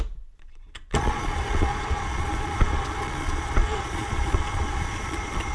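A few clicks, then an electric stand mixer switches on about half a second in and runs steadily, its flat beater creaming sticks of cold butter in a steel bowl.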